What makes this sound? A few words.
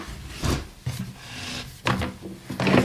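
laptop handling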